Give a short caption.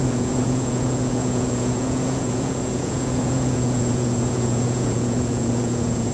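Electric motors and propellers of a hexacopter in flight, heard up close from a camera taped to one of its arms: a steady buzzing hum whose pitch wavers a little as the motors adjust, with a thin high whine running over it.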